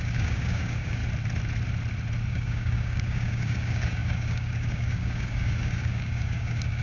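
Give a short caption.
Cruiser motorcycle engine running steadily while riding at road speed, heard from the rider's seat.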